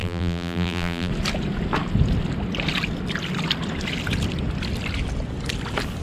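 Bare hands squelching and splashing through soft mud and shallow water, a scatter of short wet strokes, over a steady low rumble of wind on the microphone.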